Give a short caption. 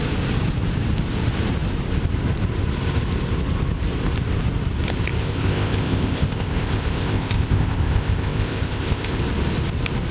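Rental kart's small engine running at speed, its pitch rising and falling through the corners, under heavy wind and rain noise on the onboard microphone.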